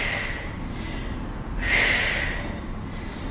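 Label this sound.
breathing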